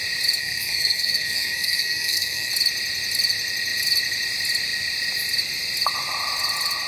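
Crickets chirring steadily, a high pulsing night-time chorus. A faint click comes about six seconds in, and a second, lower steady trill joins it.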